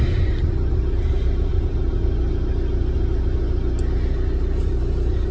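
2005 Rover 75's engine idling steadily, heard from inside the cabin as a low, even rumble.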